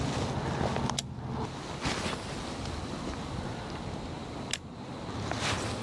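Steady wind rumble on the microphone with a few louder rushes, and two sharp clicks, about one and four seconds in, from a baitcasting rod and reel being cast and worked.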